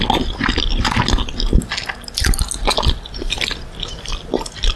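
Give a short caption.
Close-miked crunchy chewing and biting of a crispy breaded chicken nugget, a dense run of irregular crackles.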